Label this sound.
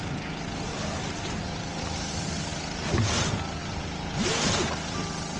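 boat rigging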